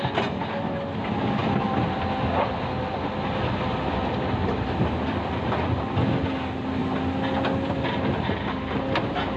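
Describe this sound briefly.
Excavator at work: steady engine and hydraulic noise, with whining tones that come and go and occasional metallic clanks as the arm and bucket move.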